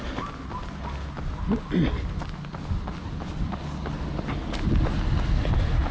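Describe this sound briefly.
A runner's footsteps while jogging, with short steps heard over a low rumble on the microphone.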